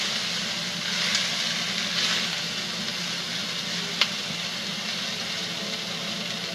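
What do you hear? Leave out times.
Sliced brown mushrooms and onion sizzling in a frying pan: a steady frying hiss over a low hum.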